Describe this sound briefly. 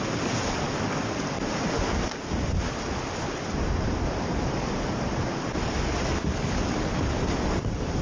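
River rapids rushing and splashing around a whitewater kayak as it runs down a rocky drop, with water spraying over the camera.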